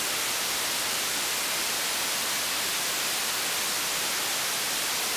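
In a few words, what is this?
radio static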